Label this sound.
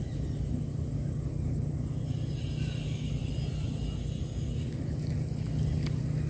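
engine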